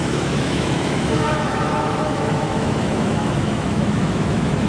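A train passing at speed through a curve, a steady rushing of wheels on rails and moving air.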